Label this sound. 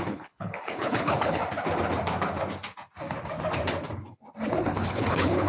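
pigeon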